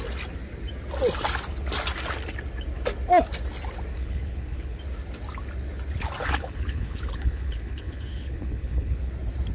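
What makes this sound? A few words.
water splash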